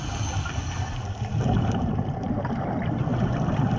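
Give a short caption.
Scuba diver breathing through a regulator underwater.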